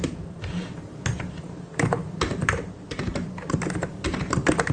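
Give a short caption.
Two-handed typing on a mechanical keyboard.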